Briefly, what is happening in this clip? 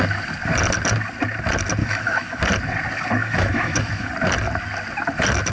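Dragon boat crew paddling in unison.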